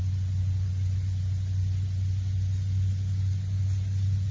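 A steady low hum runs unbroken, with no clicks or knocks over it.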